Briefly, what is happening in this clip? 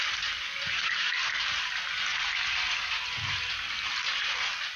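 Floured sturgeon pieces sizzling and crackling in hot oil in a frying pan. The sizzle dips briefly.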